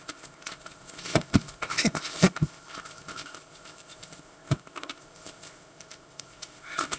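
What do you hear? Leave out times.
Irregular small clicks, taps and rustles of hand assembly: screws, a hex key and cables being handled against a laser engraver's metal frame and module.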